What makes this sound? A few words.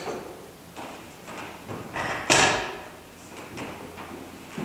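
footsteps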